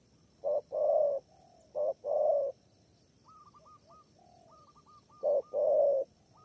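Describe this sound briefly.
Spotted dove cooing: three bouts of loud, deep, repeated coos.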